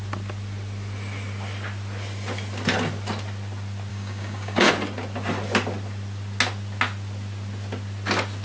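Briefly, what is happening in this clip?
Plastic clicks and knocks from an HP DeskJet 4120e inkjet printer's top cover being lifted and lowered by hand.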